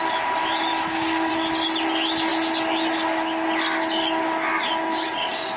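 Many small birds chirping and trilling, with a steady low tone underneath that breaks off briefly early and stops near the end.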